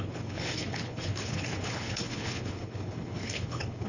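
Close-miked chewing of a mouthful of burger: soft, wet mouth clicks and squishes, with one sharper click about two seconds in, over a faint steady low hum.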